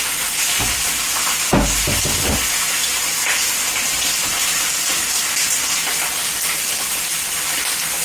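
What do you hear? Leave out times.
Chicken thighs frying skin side down in a pan, a steady sizzle, with occasional clinks of a whisk in a metal saucepan of barbecue sauce. A loud knock.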